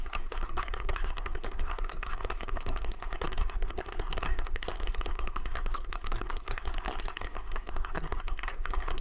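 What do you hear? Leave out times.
Fast, continuous typing on a Womier WK61 60% mechanical keyboard with lubed Outemu red linear switches, PBT pudding keycaps and a steel plate with tape mod and foam dampening.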